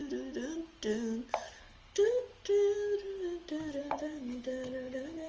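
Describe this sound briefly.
A boy humming a wordless tune in held notes that wander up and down in pitch.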